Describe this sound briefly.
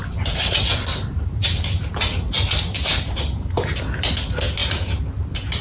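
Two small dogs, a Westie and a Maltipoo, wrestling on a hard floor: their claws click and scrabble on the boards in quick, irregular runs.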